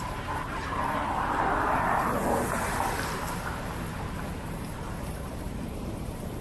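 A car passing on a wet road: its tyre noise swells for about two seconds and fades, over a steady low rumble.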